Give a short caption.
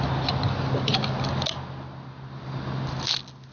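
Rustling handling noise with a scattered series of light metallic clicks and clinks, over a steady low hum.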